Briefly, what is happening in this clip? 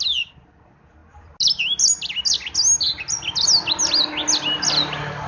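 White-rumped seedeater (edel sanger) singing.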